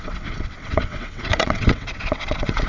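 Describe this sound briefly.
Mountain bike ridden fast over a dirt singletrack trail, heard from a camera riding on the bike: tyre noise on dirt with the bike rattling and knocking over bumps.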